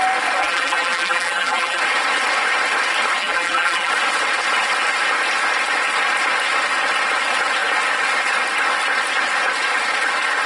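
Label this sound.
audience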